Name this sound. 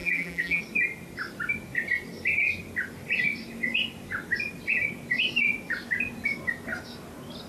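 bird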